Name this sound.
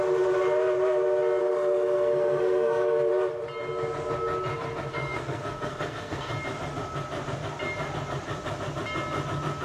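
steam locomotive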